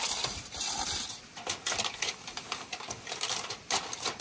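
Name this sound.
foil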